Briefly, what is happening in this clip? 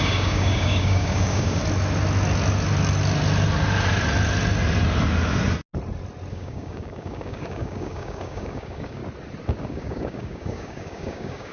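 Auto-rickshaw ride through city traffic: the auto's engine running steadily under road and wind noise, with short horn toots from traffic several times.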